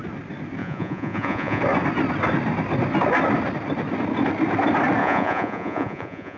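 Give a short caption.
Steam tram locomotive running with its train.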